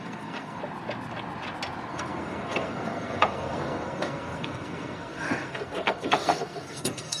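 Small metallic clicks and scrapes of hand work on the rusty lower bolt of a car's rear shock absorber mount. Near the end comes one loud, ringing metallic clang.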